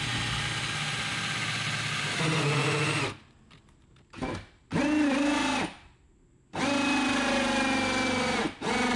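Cordless drill drilling into the dinghy's hull, run in about five separate trigger pulls with short pauses between. The motor whine holds steady within each run; the first and longest run lasts about three seconds.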